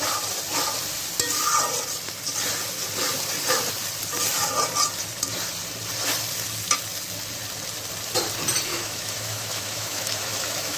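Flat metal spatula scraping and stirring onion and spice paste in a wide metal pan over a steady sizzle, with frequent irregular scrapes and taps against the pan. The masala is being fried down (kashano).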